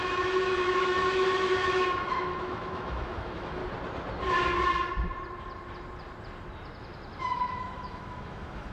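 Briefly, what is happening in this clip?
Steam locomotive whistle: one long blast.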